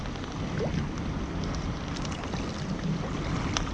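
Wind buffeting the microphone and sea water lapping and splashing against a kayak's hull, with scattered small splashes throughout and a brief rising squeak about a second in.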